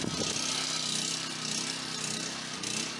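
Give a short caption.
Small gasoline-engine water pump running steadily at constant speed, pumping river water into the dam.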